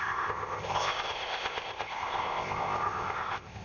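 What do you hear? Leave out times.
Kalamazoo belt grinder running with a steady motor hum while the edge of a Kydex thermoplastic holster is pressed against the moving abrasive belt, giving a scraping sanding sound.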